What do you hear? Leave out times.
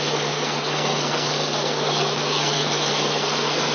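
Steady machine hum and hiss from an induction cooktop running under a pan of cooking drumstick pieces, with a few light knocks of a wooden spatula against the pan.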